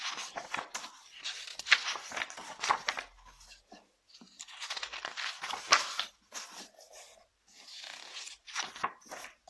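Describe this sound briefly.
Pages of a book being turned by hand.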